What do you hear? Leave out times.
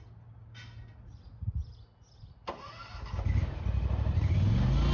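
Scag Tiger Cat II zero-turn mower engine cranked and started: a few faint knocks.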